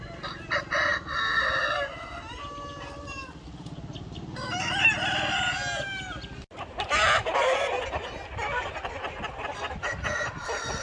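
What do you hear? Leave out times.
A large flock of chickens and roosters clucking and calling over one another, with roosters crowing several times.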